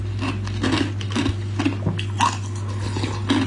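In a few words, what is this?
ice chewing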